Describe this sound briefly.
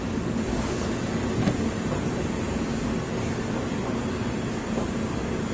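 Steady whooshing of kitchen fans and ventilation, an even noise without a rhythm.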